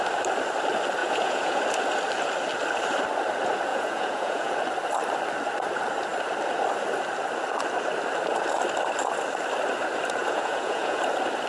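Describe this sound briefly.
Steady rush of running water, like a stream flowing. A few sharp clicks and knocks break through it.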